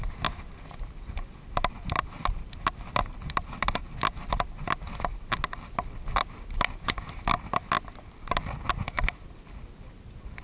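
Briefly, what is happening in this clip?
A dog's footfalls on bare rock heard through a camera strapped to its back.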